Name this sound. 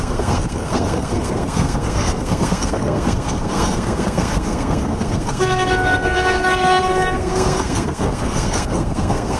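train horn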